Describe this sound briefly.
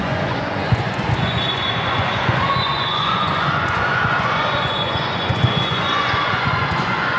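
Din of a busy indoor volleyball hall: many voices of players and spectators, with volleyballs being hit and bouncing on the courts as sharp slaps scattered throughout.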